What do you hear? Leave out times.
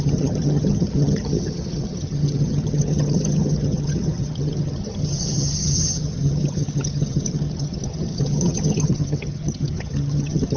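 Underwater scuba breathing.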